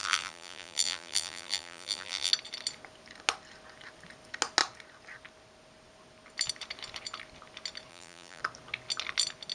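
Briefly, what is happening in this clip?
Ragdoll cat chewing dry kibble, crunching it in runs of sharp crunches with short pauses between mouthfuls.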